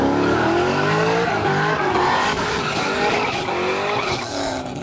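A car doing a burnout: the engine revs up over the first second or so and is held at high revs while the rear tires spin and squeal.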